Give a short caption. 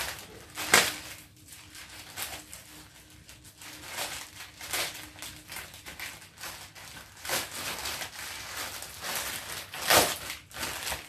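Plastic courier mailer being opened by hand, crinkling and crackling irregularly.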